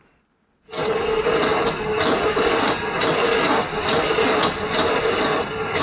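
A LEGO WeDo motor starts about half a second in and runs through the model's gears, driving the goalkeeper back and forth. It makes a steady hum with repeated clicks. Its speed is set by the distance sensor's reading as a hand comes close.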